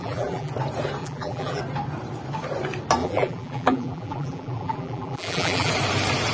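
Wooden spatula knocking and scraping against a karahi as thick fried onion masala is stirred: faint scattered knocks. About four and a half seconds in, a steady sizzling hiss of the masala frying in oil begins.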